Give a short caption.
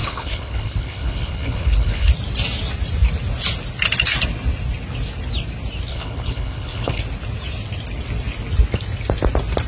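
Grass rustling with scattered clicks and low thumps as a freshly caught fish is handled and unhooked on the ground, over a steady high-pitched thin tone.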